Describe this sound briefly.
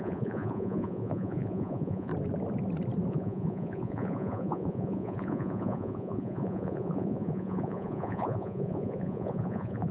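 Aquarium water bubbling and gurgling steadily, low-pitched.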